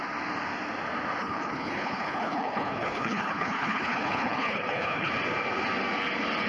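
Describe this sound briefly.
Jet airliner engines at close range.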